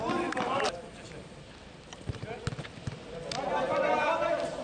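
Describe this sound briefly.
Footballers shouting to each other across an indoor pitch, with several sharp thuds of the ball being kicked.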